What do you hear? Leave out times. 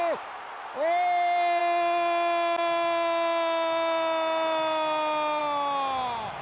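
A football commentator's drawn-out goal shout.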